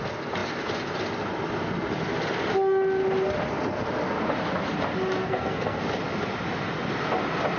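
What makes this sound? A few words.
diesel train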